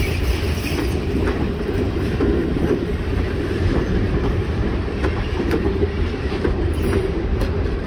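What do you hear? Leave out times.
Steam-hauled heritage passenger train rolling past at low speed: steel wheels rumbling steadily and clicking over the rail joints as the coaches and caboose go by.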